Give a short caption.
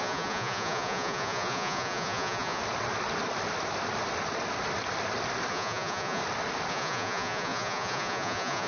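Waterfall and cascading creek water rushing steadily, an even, unbroken rush of water.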